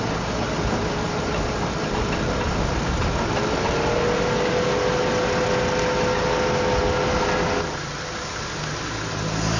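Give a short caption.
Traffic of cars driving by, a steady mix of engine and road noise.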